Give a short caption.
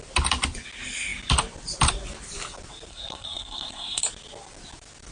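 Computer keyboard keys tapped in irregular strokes as a number is typed in.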